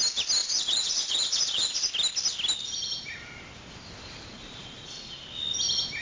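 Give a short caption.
Wild birds chirping and singing.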